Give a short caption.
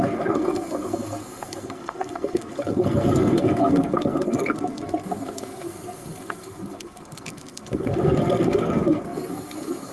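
Scuba regulator breathing heard underwater.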